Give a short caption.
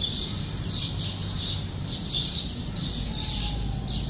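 Many small birds chirping in a dense, continuous, high-pitched chorus of rapid chirps.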